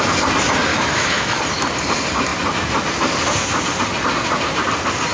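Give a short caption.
An injured dog panting steadily and faintly through an open mouth with its tongue hanging out.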